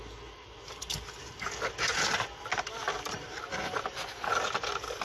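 Plastic wiring-harness connectors being handled and pulled loose by hand: scraping and rattling with a cluster of clicks, the sharpest just under three seconds in.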